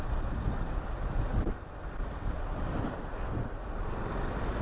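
Motorcycle running at riding speed, with road noise and a heavy low rumble of wind on the microphone.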